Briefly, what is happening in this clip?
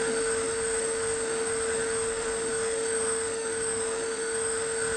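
Milling machine spindle starting up.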